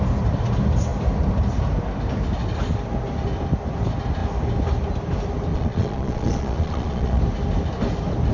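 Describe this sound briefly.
Diesel locomotive rolling along jointed track: a steady, loud low rumble with a faint steady hum over it, and sharp clicks and knocks at irregular intervals from the wheels on the rails.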